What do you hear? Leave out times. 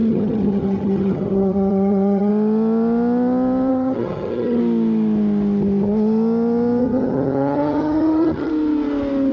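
2008 Yamaha R6's inline-four engine through an Akrapovic full race exhaust system, revving hard.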